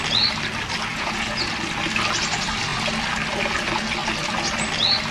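Hot-spring water trickling steadily into an outdoor bath, with a few short high chirps above it.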